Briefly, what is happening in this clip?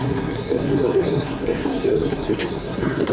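Domestic pigeons cooing steadily in a rooftop loft.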